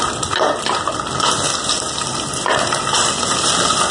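Chopped bacon sizzling as it fries in hot oil in a stainless pot, stirred with a wooden spoon, with two sharp knocks.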